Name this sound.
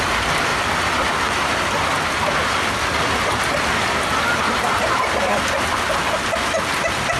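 chicken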